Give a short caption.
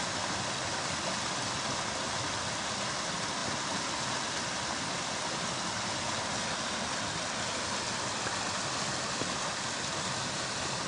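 Small forest stream running over a riffle and low cascade: a steady, even rush of water.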